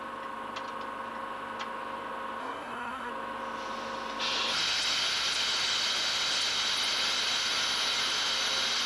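Steady hum from a standing passenger train, then about halfway through a loud, steady hiss of air venting from the train's air brakes sets in suddenly.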